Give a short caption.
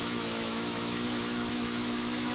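Small custom-built model engine running fast on a test stand and turning a propeller: a steady, high-pitched buzz.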